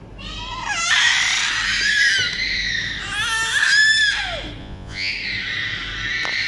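A young child shrieking: high-pitched, gliding screams in three long stretches, with short breaks about 3 and 5 seconds in.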